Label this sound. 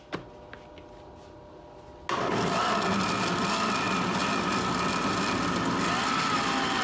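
blender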